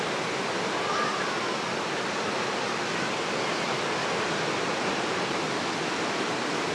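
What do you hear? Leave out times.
Steady wash of ocean surf on the beach, a continuous even rush of water.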